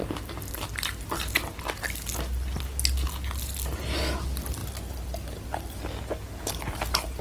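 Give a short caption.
Close-up chewing and crunching of crispy battered fried mushrooms with sambal: a string of sharp, irregular crunches with wet mouth sounds between them.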